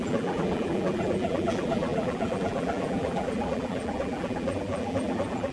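HO scale model trains running on the layout: a steady running noise with light, regular clicking of wheels on the track.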